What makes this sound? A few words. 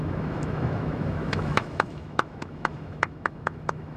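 hand claps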